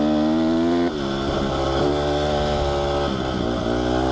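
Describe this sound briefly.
Honda CRF150R dirt bike's single-cylinder four-stroke engine being ridden, its pitch rising and falling over and over as the throttle is worked.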